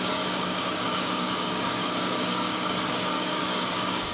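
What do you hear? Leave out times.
Vertical band sawmill running and ripping through a beam of old, dry teak: a loud, steady machine drone with a high hiss from the blade in the cut.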